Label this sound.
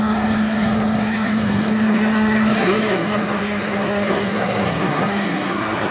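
model airplane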